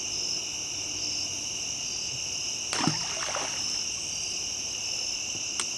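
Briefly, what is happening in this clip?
Crickets and other insects chirring steadily in a high-pitched chorus, with a few brief soft knocks.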